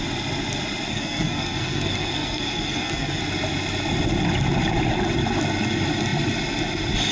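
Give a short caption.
Scuba diver breathing through a regulator, heard underwater.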